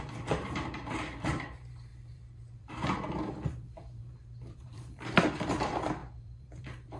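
A cat pawing and digging inside a cardboard box, scratching and rustling the cardboard in four bursts, with a sharp knock about five seconds in.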